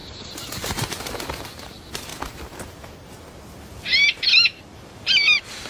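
Hawk's wings flapping as it lands, then three short, wavering, high-pitched cries from the hawk, two close together about three and a half seconds in and a third a second later; the cries are the loudest sound.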